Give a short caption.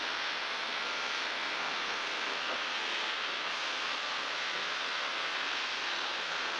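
Steady, loud rush of water running down a wide multi-lane water slide, with faint voices far off.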